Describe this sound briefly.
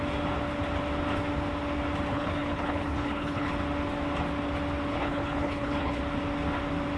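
Keisei 3000 series electric train (Toyo IGBT-VVVF control, TD drive) running at a steady speed, heard from inside the car behind the crew cab: a constant whine from the traction drive over the rumble of wheels on rail.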